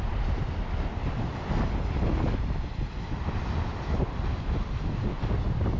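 Strong wind buffeting the microphone: a steady, loud low rumble, with ocean surf washing behind it.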